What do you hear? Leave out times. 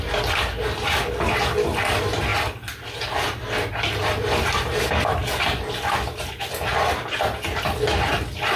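A spoon stirring and scraping around a pot of chili mac: a long run of irregular clicks and scrapes against the pot.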